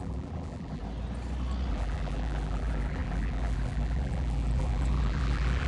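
Cessna 172N's four-cylinder Lycoming piston engine and propeller running at low taxi power, a steady low hum that grows louder as the plane taxis closer.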